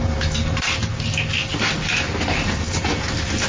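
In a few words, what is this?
boom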